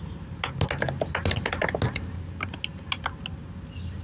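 Typing on a computer keyboard: a quick run of key presses in the first two seconds, then a few scattered keystrokes.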